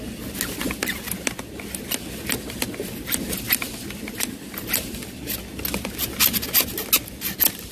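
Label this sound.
clicks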